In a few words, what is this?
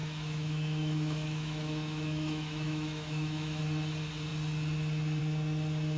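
orbital sander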